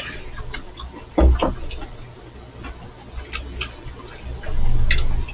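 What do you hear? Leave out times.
Close eating sounds: noodles slurped and chewed.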